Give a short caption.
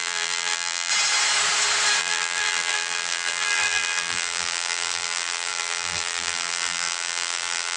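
X-Carve CNC router's spindle running with its bit milling white stock: a steady cutting noise with a high whine whose tones shift a few times as the cut moves.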